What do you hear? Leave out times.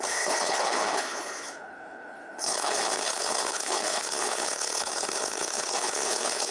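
MIG-200GP welder running standard DC (non-pulse) MIG on 3 mm aluminium plate with 1.2 mm wire under pure argon.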